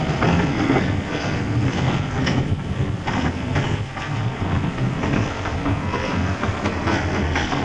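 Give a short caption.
Freight train cars rolling past with a steady clickety-clack of wheels over rail joints.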